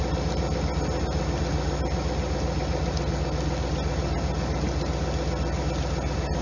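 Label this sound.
truck engine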